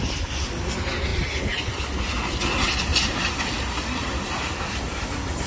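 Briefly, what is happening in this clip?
Low steady rumble of wind buffeting a phone's microphone, with faint voices in the distance.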